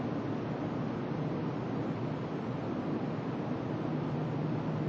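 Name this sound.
train fans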